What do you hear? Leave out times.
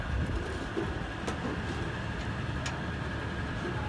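A few sharp metallic clicks as a steel cylinder and its clamp bolt are handled with a spanner.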